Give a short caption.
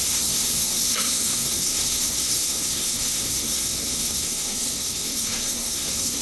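Tofu and vegetable kabobs sizzling steadily on an electric indoor grill.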